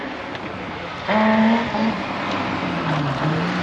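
BMW 325i rally car's straight-six engine coming in about a second in and growing louder as it approaches, its pitch dipping and rising several times.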